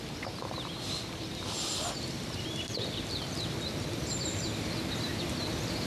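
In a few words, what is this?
bird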